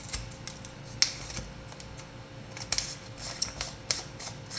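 Irregular sharp plastic clicks and crackles: the cap and seal of a new, still-unopened ground black pepper shaker being worked open by hand.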